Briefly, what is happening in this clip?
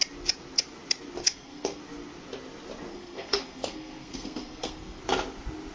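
A steady low mechanical hum.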